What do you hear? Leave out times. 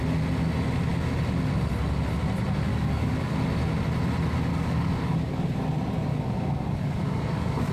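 Diesel engine of a 1993 Mercedes-Benz O 405 G articulated bus running steadily.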